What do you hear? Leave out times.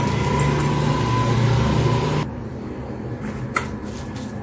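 Metal spoon clinking against a stainless steel bowl as a mashed potato and corn flour mixture is stirred: a few scattered sharp clinks.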